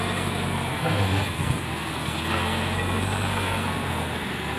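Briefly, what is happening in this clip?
Diesel engines of a Swaraj tractor and a JCB backhoe loader running close together, a steady low engine hum.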